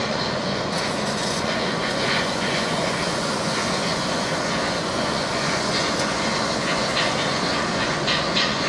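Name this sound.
ship engine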